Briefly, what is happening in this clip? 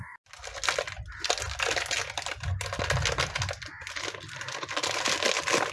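Plastic biscuit-packet wrapper and its inner plastic tray crinkling and crackling irregularly as hands pull the tray of biscuits out of the opened packet.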